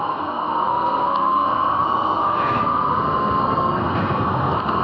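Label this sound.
electric motorbike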